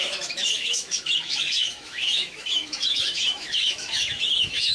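A flock of budgerigars chattering, with many short chirps overlapping and never pausing.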